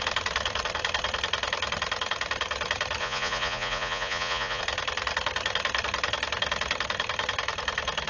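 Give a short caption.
Small model Stirling engine running steadily on a methylated-spirits burner, its piston and flywheel linkage clattering in a fast, even rhythm.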